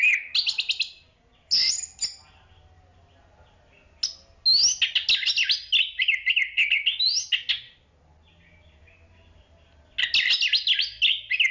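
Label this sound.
thrush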